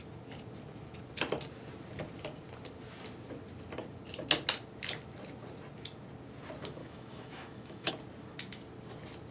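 Scattered light clicks and small rattles of a motorcycle's stock throttle assembly being handled and taken off the handlebar: the plastic housing, throttle cable and throttle tube with its grip. The sharpest clicks come in a quick cluster about four and a half seconds in.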